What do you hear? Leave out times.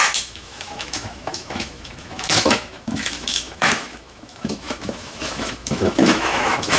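Cardboard shipping box being opened with a pen: the packing tape is stabbed and scraped through and the flaps are pulled and torn open, with many sharp knocks and scrapes and a few longer scratchy tearing stretches.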